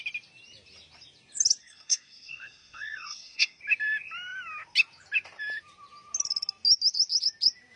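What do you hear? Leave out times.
Orange-headed thrush singing: a long run of fast, varied, high whistled phrases and trills, broken by short pauses.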